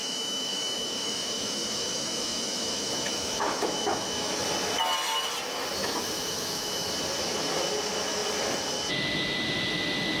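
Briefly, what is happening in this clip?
Woodworking workshop machinery running steadily: a loud hiss with a thin high whine.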